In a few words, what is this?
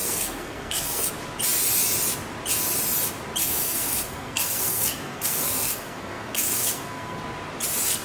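spray paint can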